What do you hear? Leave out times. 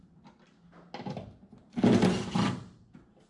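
Cordless drill with a socket undoing a 5/16 in bolt on the wiper linkage mount, run in several short bursts.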